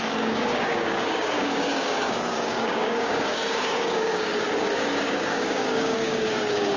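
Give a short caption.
A field of NASCAR Late Model stock cars racing, their V8 engines overlapping in a continuous loud drone. The pitch keeps rising and falling as the cars pass, lift into the turns and accelerate out.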